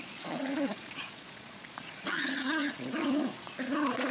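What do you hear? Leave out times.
Small puppies growling during rough play.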